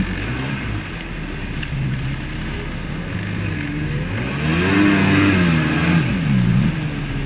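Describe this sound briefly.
Jet ski engine running at speed, its pitch rising and falling several times as the throttle is worked, over a steady hiss.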